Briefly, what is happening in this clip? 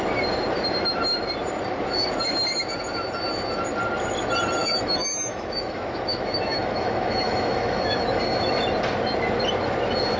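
EMD E-unit streamlined diesel locomotive running and rolling slowly at low speed, with the steady sound of its diesel engines and running gear. Thin high-pitched brake squeals come and go throughout.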